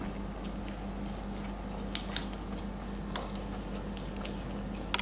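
Close-up eating sounds: soft wet chewing and squishing, with a few short, sharp crisp bites scattered through. A steady low hum runs underneath.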